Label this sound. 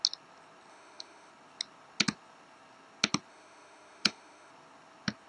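computer mouse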